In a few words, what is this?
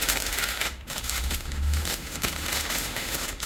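plastic bag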